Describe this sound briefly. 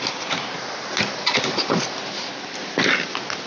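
Plastic blister-pack cosmetics packaging handled by hand against cardboard.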